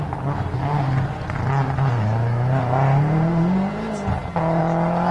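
Toyota Celica GT-Four ST165 Group A rally car's turbocharged four-cylinder engine pulling through a tight bend. Its note dips, climbs steadily for about two seconds, breaks off briefly about three-quarters through, then holds steady.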